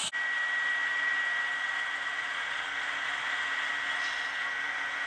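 HO scale model diesel locomotives running. A wide rushing sound stops abruptly under half a second in and gives way to a steady high-pitched whine over a softer running noise as the second locomotive creeps forward.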